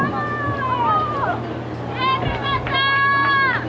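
Women's voices calling out across an outdoor soccer field: several short high-pitched shouts that rise and fall in pitch, then one long held call near the end.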